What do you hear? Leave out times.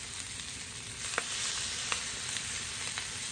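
Shrimp sizzling in butter and olive oil on a hot 17-inch Blackstone griddle.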